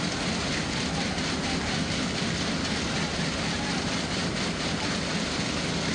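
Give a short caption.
Industrial cashew sieving machine running: a loud, steady mechanical rattle and rush of raw cashew nuts being fed and shaken across its vibrating screen.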